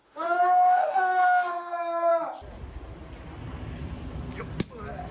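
A person's long drawn-out yell, held for about two seconds and falling slightly in pitch. It is followed by steady street noise with a low rumble and a single sharp knock near the end.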